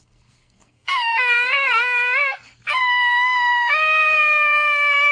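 A child's voice reading out the book's "Aaaaaaaaaggghhh!!!" as a long, high wailing scream: a wavering cry starts about half a second in, breaks off briefly, then a second cry is held steady. It is a play-acted scream, not real distress.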